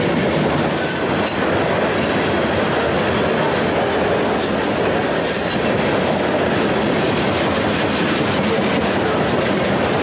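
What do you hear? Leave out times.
Freight train cars (covered hoppers and tank cars) rolling past at close range, their steel wheels clattering steadily over the rails.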